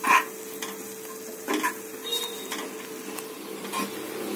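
Steel spoon stirring grated carrot cooking in milk in an aluminium pressure-cooker pan, giving a few scattered clicks against the pan, over a faint steady hum.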